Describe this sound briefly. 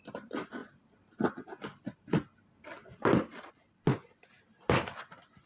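Cardboard box being pulled and torn open by hand: an irregular run of sharp rips and crackles of cardboard and packing tape.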